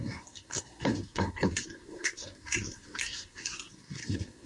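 Close-up chewing of a mouthful of rice and curry eaten by hand: irregular wet smacks and clicks, several a second.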